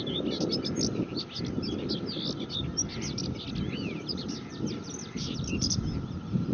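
Songbirds singing, a fast run of high chirps and short trills, over a low, uneven rumble.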